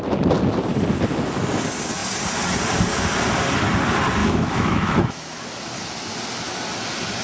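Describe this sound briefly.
Gusty wind buffeting the microphone over distant jet engine noise.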